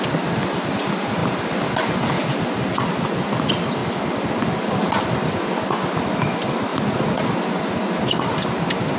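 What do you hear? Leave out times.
Tennis balls struck by rackets in a ground-stroke rally, each hit a sharp pop, with fainter bounces and far-court hits between them.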